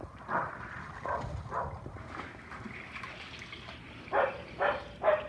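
A dog barking in short single barks, three softer ones early and then three louder barks about half a second apart near the end, over light water sloshing.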